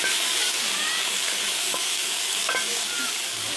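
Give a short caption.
Diced raw meat tipped into onions frying in very hot oil in a large aluminium pot.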